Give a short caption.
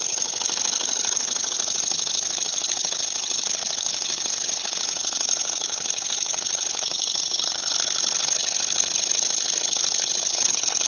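Small candle-heated model Stirling engine started with a flick of its flywheel.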